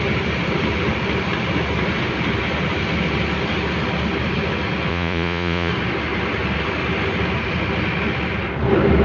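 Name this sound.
combine harvester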